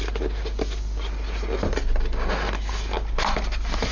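Cardboard smartphone box being handled and its lid slid off: a soft rustle of cardboard with a few light taps, the sharpest about three and a half seconds in.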